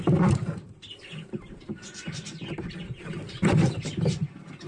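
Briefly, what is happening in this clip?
A wooden nest box being worked loose and pulled off an aviary's wooden wall by hand: irregular wooden knocks, scrapes and clatters.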